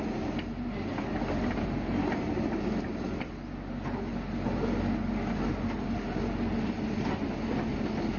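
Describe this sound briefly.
Diesel engine of a Kobelco Yutani crawler excavator running steadily under load as the boom and bucket dig into dirt, with a few brief dips in level along the way. The engine has just been rebuilt, and the digging is its load test.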